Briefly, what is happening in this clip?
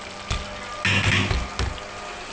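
Kitchen handling noises.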